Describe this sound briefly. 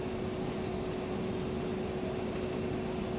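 Steady cabin roar of an Airbus A330-200 on landing approach, its Rolls-Royce Trent 700 engines at approach power, with one steady tone held throughout.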